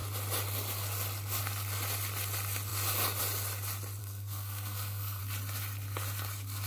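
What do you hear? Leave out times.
Thin plastic bag crinkling and rustling as it is handled around a foot and a cotton sock is pulled on over it. A steady low hum runs underneath.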